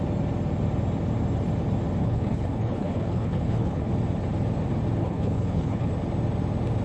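Freightliner truck's diesel engine idling steadily, heard from inside the cab, while its air compressor builds brake air pressure during the air buildup test.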